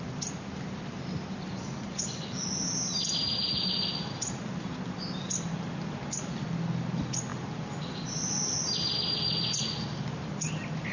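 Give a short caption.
Birdsong.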